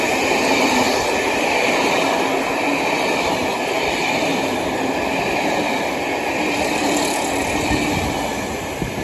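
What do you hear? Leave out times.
Two Class 47 diesel locomotives with Sulzer V12 engines, working a train of coaches with one locomotive at each end, pass through a station. The approach grows louder.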